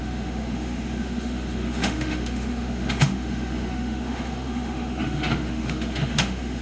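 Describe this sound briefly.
Komatsu PC78US mini excavator's diesel engine running steadily under digging load, with frequent short, sharp metallic clinks and knocks from the bucket and its linkage as it scrapes and scoops soil.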